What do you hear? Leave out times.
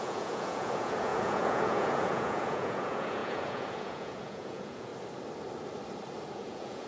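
Sea waves breaking and washing up.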